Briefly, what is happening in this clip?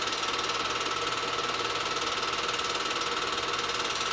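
8mm film projector running steadily: an even mechanical whir with a faint steady whine.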